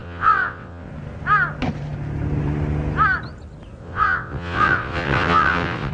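A crow cawing: about seven short calls at uneven intervals, each rising and then falling in pitch. A faint low steady drone runs under them between about a half and three and a half seconds in.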